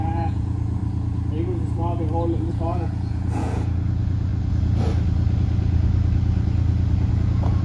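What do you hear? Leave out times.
A small engine idling, a steady low hum that grows slightly louder through the stretch.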